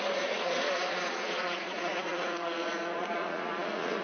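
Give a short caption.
Several F-350 racing powerboats' engines running hard at high revs as the boats race by, their overlapping pitches wavering and shifting as they throttle.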